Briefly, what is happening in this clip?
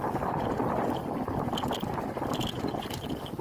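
Bicycle rolling over a dirt trail: steady tyre noise on the gravelly surface with wind buffeting the microphone and scattered light rattles and clicks from the bike.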